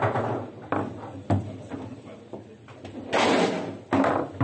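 Foosball table in play: sharp knocks and clacks as the ball is struck by the players' plastic figures and hits the table, the loudest about three and a half seconds in, followed by a quick run of clacks near the end.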